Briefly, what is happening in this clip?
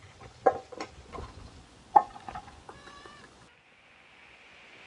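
A small animal calling repeatedly in short, pitched calls that come in two runs, with scattered knocks and taps in between.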